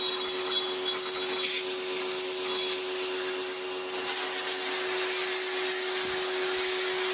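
Sun Joe 1450 PSI electric pressure washer running: a steady motor and pump hum under the hiss of the water jet striking a car's tyre and body panel.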